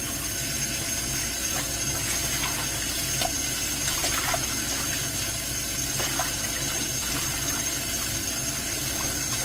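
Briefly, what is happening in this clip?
Kitchen pull-out faucet running steadily onto lettuce leaves in a bowl in a stainless steel sink.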